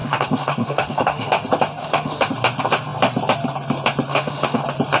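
Spatula beating bean batter in a plastic bowl, fast rhythmic tapping at about five or six strokes a second. The batter for akara is being whipped to work air into it and make it fluffy.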